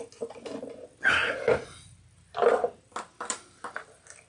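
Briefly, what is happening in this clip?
Plastic waterproof cable connectors and cord being handled and threaded together: scattered small clicks and brief rustles.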